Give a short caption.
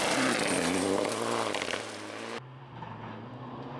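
Mitsubishi Lancer Evolution rally car's turbocharged four-cylinder engine driving hard past at high revs, its pitch rising and dipping with throttle and gear changes.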